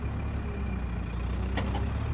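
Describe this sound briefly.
New Holland 555E backhoe loader's diesel engine running steadily as the machine drives slowly and turns, with a steady high whine over the engine hum. A few sharp knocks or clanks break in.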